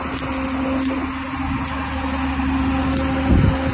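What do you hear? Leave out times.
Range Rover's engine running at steady revs, a low even drone.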